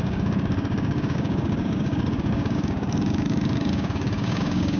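Small single-cylinder mini bike engines idling steadily, close and loud, with a fast, even low chugging.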